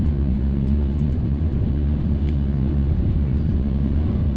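Steady low rumble of a Shinkansen bullet train running, heard from inside the passenger car.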